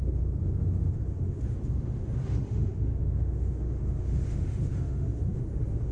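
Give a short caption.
Wind buffeting the microphone over the steady low rumble of a sportfishing boat at sea.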